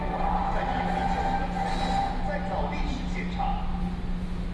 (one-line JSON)
{"title": "Orange Line (KMRT), 高雄市 - Take the MRT", "date": "2018-03-30 10:56:00", "description": "Take the MRT, In-car message broadcasting", "latitude": "22.62", "longitude": "120.34", "altitude": "10", "timezone": "Asia/Taipei"}